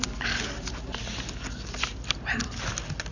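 A sheet of paper handled by fingers on a desk, rustling and crinkling in many short, scattered ticks and scrapes.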